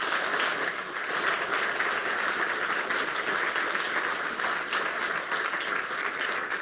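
Audience applauding: many hands clapping in a dense, steady patter that dies away near the end.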